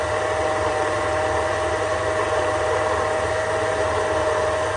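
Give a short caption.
Sherline micro lathe running steadily with a whine from its motor and spindle while a brazed carbide insert tool turns a bar of steel.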